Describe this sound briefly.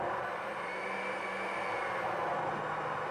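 Mallory Magnific 800 W blender motor running steadily, its blades churning thick carrot cake batter in the glass jar as flour is added.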